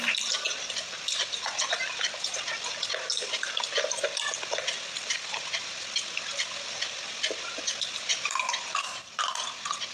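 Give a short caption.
Wet clay paste, made from soaked crushed clay pots, being stirred and squished by hand in a glass bowl close to the microphone: a continuous, irregular run of wet squelches and small clicks.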